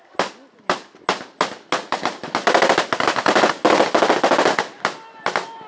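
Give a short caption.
Military small-arms gunfire in a firefight.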